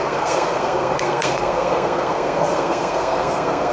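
Steady room hiss with two sharp clicks a quarter-second apart about a second in, then faint scratchy strokes of a marker on a whiteboard near the end.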